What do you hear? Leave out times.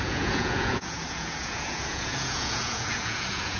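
Road traffic of cars and a city bus passing on a wet road: low engine rumble and tyres hissing on wet asphalt.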